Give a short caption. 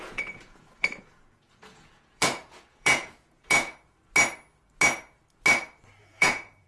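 Hand hammer striking hot steel bar stock on an anvil, drawing out a taper.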